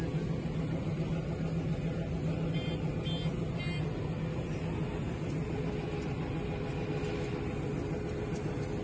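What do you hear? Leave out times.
Combine harvester's engine and threshing machinery running with a steady drone, heard from inside the cab.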